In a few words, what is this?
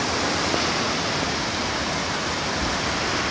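ocean waves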